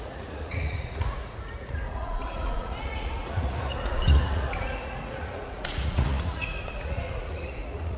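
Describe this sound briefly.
Badminton rallies on a hardwood gym floor: repeated sharp racket strikes on the shuttlecock, sneaker squeaks and footfalls, over a murmur of voices echoing in the large gym.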